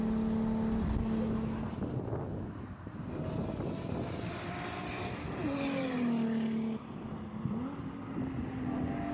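Car engines at speed on a race circuit: a Toyota Supra's engine holding a steady note inside the cabin, then cars running along the straight, with engine notes rising and then one falling sharply in pitch about six seconds in.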